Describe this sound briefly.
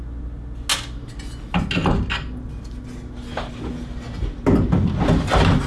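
Light metallic clinks, knocks and clatter of a perforated sheet-metal shield being handled and set down over the circuit boards on a TV's metal chassis.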